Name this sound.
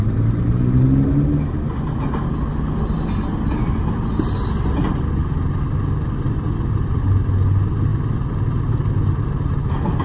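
tow truck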